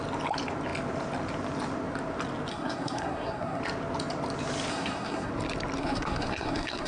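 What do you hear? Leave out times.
A dog eating rice cake soup from a glass bowl: chewing and biting, with small sharp clicks of teeth against the glass.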